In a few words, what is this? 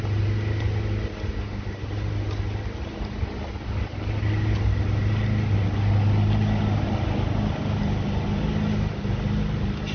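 motor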